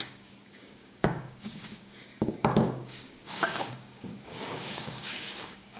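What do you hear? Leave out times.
Kinetic sand being handled with plastic castle molds: soft crumbly rustling and small clicks of plastic.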